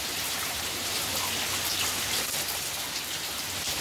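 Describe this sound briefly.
Heavy rain pouring steadily, a dense hiss with the patter of many individual drops striking the ground and walls.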